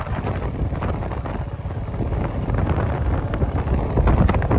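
Wind buffeting the microphone: a heavy, uneven low rumble under a hiss, with a few sharper crackles near the end.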